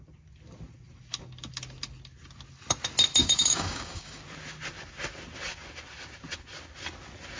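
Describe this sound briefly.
Ratchet wrench clicking in short runs as a transmission drain plug is threaded back in and tightened, with metallic clinks from the tool.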